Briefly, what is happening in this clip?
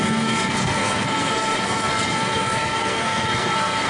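Heavy manual lathe running while a long boring bar cuts inside the bore of a large metal spindle.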